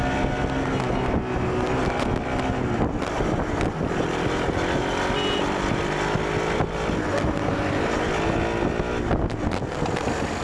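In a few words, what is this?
motorcycle engine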